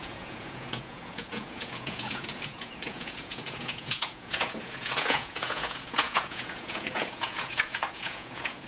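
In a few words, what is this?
bubble wrap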